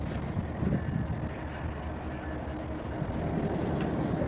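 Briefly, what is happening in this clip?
Steady low rumble of road traffic passing over a bridge overhead.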